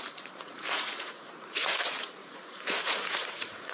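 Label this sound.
footsteps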